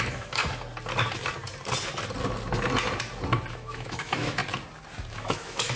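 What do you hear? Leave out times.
Floor jack being set under the car's jacking point and pumped to start the lift, with irregular metal clicks and clanks.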